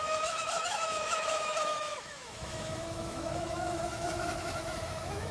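High-pitched steady whine of a radio-controlled electric speedboat running fast across the water. About one and a half seconds in, the pitch drops and a lower steady whine takes over, with a rougher rumble underneath.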